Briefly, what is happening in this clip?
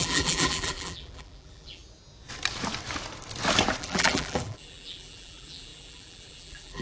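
Dry branches snapping and rustling as deadwood is broken off and gathered.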